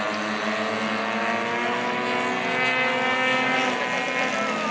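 Several radio-controlled model airplanes flying at once, their propellers and motors droning together at different pitches; one drops in pitch near the end.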